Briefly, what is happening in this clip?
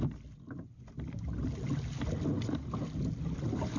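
Wind buffeting the microphone over the wash of the sea, with water splashing off a double-bladed kayak paddle as it is stroked.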